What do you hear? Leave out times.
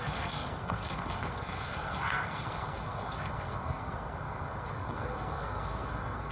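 A husky and a wolfdog at play, with scattered brief dog vocal sounds over a quiet background.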